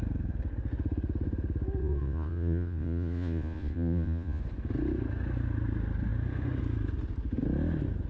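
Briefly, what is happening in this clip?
Dirt bike engine running hard over rough trail, its note rising and falling again and again as the throttle is worked, with knocks and clatter from the bike over bumps.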